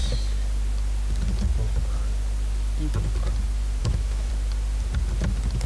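Computer keyboard being typed on, keys clicking in short irregular runs over a steady low hum.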